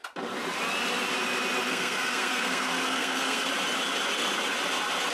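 Black & Decker Power Pro food processor switched on with a click, its motor running steadily with a whine as the blade grinds blueberries, then starting to spin down near the end.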